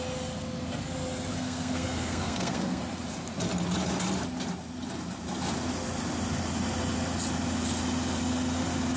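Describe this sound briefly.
Case CX220C crawler excavator's diesel engine running steadily as it digs and loads soil, with a few brief louder bursts of noise while it works.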